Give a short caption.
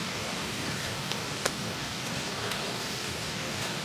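Autumn storm wind rushing steadily through the woods.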